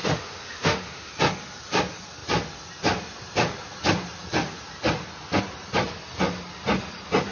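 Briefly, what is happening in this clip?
Steam locomotive pulling away with a train of coaches.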